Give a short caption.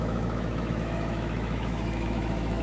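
Kioti compact tractor's diesel engine running steadily.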